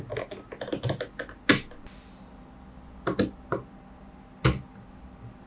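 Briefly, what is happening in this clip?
Small neodymium magnet balls clicking and snapping together as strips of them are pressed onto a magnetic-ball structure: sharp, irregular clicks.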